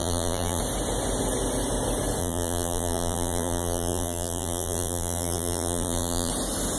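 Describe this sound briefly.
Heavy diesel machinery of a horizontal directional drilling rig set-up, the Ditch Witch JT60 drill and an Atlas Copco air compressor, running loud and steady.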